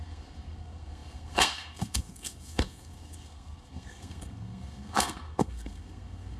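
Hatchet blade chopping into a short piece of wood set on a chopping stump, hewing it down. There are four sharp strikes at uneven intervals, the first about one and a half seconds in, with a few lighter knocks between them.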